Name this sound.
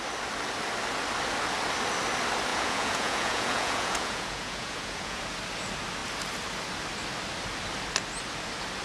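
stream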